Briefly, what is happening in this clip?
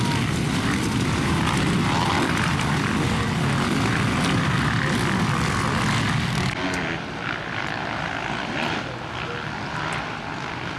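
A pack of motocross bikes' engines running hard close by as they climb a hill.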